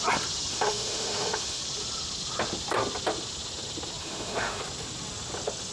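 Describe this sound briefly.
Steady chorus of insects in the trees, with scattered knocks and clunks as a small window air conditioner is set into an SUV's back seat.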